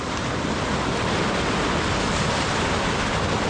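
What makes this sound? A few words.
ocean waves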